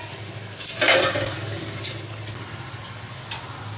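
Stainless steel tongs clicking and clinking a few times, sharpest about a second in and again about two seconds in, as a litti is turned in them over a gas burner flame, over a steady low hum.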